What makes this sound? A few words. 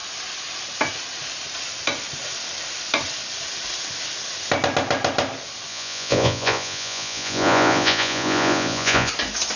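frying pan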